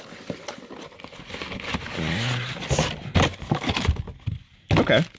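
Thin clear plastic bag crinkling and rustling in the hand as it is handled, with a few sharper crackles.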